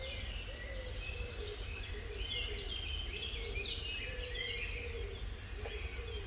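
Songbirds singing in the morning chorus, many short chirps and trills from several birds, growing louder about halfway through, with a quick repeated phrase near the end.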